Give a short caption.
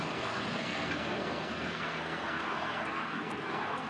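Single-engine propeller aerobatic plane flying a display, its engine running with a steady low tone over a loud even noise.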